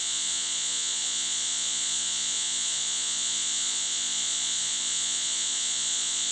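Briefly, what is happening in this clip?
Vacuum cleaner running steadily with a loud, airy high-pitched whine, its hose nozzle sucking air through a Lego vacuum engine to drive it.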